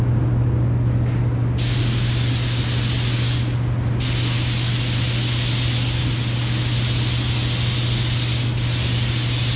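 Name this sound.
spray gun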